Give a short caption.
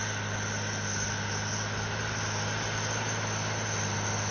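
John Deere 8420 tractor's six-cylinder diesel, chip-tuned to about 300 hp, running steadily under heavy load while it pulls a Horsch Tiger cultivator at full working depth up a slope.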